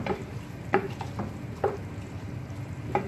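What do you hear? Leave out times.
Wooden spoon stirring diced vegetables in a thick sauce in a large aluminium pot on low heat. It scrapes and knocks against the pot at irregular intervals, over a steady low hum.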